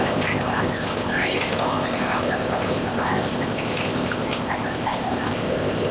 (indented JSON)
{
  "title": "barcelona, la rambla",
  "date": "2010-04-29 10:10:00",
  "description": "street life on the famous ramblas on a friday morning in spring - dense street traffic and shopping pedestrinas\ninternational city scapes - topographic field recording and social ambiences",
  "latitude": "41.38",
  "longitude": "2.17",
  "altitude": "23",
  "timezone": "Europe/Berlin"
}